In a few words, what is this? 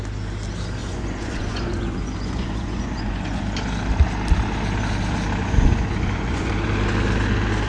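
excavator engine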